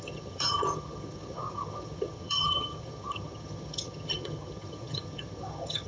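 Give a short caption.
Close-up eating sounds: chewing, with irregular sharp clicks and clinks of a metal spoon against the soup container, a few of them ringing briefly.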